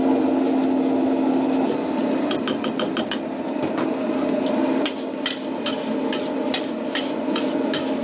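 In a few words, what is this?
wok ladle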